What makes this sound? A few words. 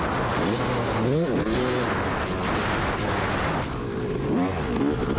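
dirt bike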